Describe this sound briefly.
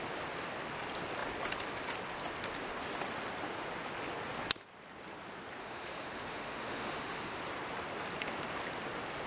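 Steady rushing of a creek's flowing water.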